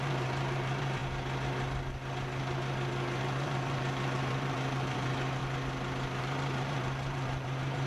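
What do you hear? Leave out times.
Sellick tow tractor's engine running at a steady idle, a constant low hum that holds the same pitch throughout.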